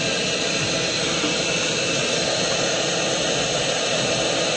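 Steady background hiss with faint steady tones in it and no distinct events, then a single short tap right at the end.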